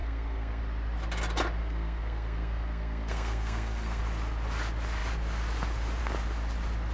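A steady low mechanical hum of room air, with a short sharp rustle or knock about a second in. From about three seconds in, cloth rustles as heavy garments are handled and pulled on.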